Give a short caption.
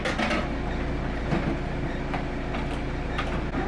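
Kitchen handling sounds: a handful of separate sharp knocks and clinks of kitchenware being picked up and set down.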